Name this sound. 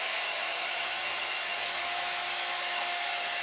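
drill press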